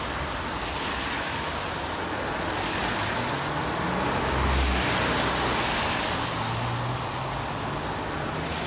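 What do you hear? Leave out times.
Road traffic passing: several vehicles go by one after another, tyre noise swelling and fading with each.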